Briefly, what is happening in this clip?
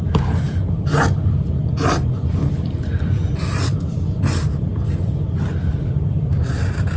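Fabric scissors cutting through fabric on a cutting mat: several short, irregularly spaced snips with some rustling of the cloth, over a steady low hum.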